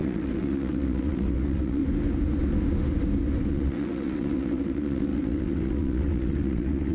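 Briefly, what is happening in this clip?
Steady low rumble inside the cabin of an Air India Boeing 787 Dreamliner as it taxis: engine noise and wheel rumble, loud throughout.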